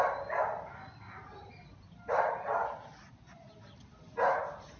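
A dog barking in short barks, mostly in pairs, coming about every two seconds.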